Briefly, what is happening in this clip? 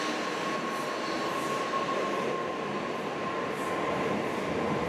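Tokaido Shinkansen train moving slowly along the platform.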